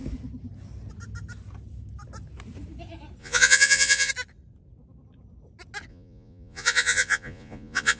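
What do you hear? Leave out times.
Goats bleating.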